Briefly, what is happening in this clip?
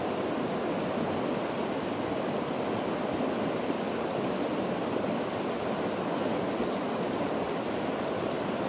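Fast, muddy river water rushing past in a steady, unbroken wash.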